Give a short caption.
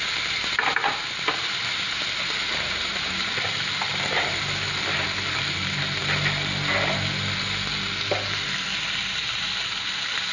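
Diced potatoes and frozen peas frying in mustard oil in a metal kadai, a steady sizzle.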